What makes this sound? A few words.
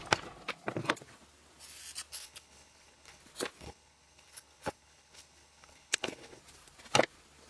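diesel engine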